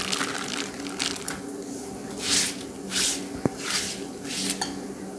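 Hands rubbing and smoothing a wet banana leaf: a string of short swishes, about six, with a light tap about three and a half seconds in, over a faint steady hum.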